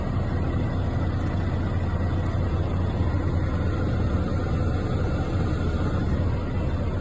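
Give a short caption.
Volvo truck's diesel engine idling steadily, heard from inside the cab.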